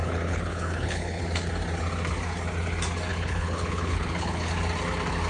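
Diesel engine of a Mack dump truck running steadily at low revs, a deep even hum, with a few faint clicks.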